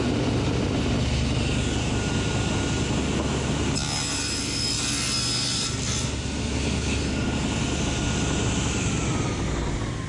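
Table saw running with a steady whine, its blade ripping through a sheet of masonite (hardboard) for about two seconds starting three and a half seconds in. Near the end the blade winds down, its whine falling in pitch.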